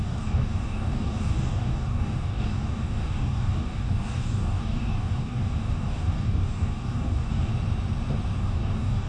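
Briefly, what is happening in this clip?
Scania city bus diesel engine idling steadily, heard from inside the bus.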